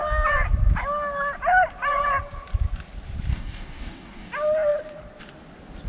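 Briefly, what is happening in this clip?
Beagles baying as they run a rabbit: several dogs giving quick, wavering bawls, the calls overlapping.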